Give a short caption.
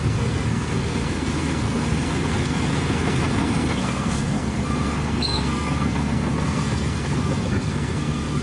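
Heavy diesel earthmoving machinery running steadily under load.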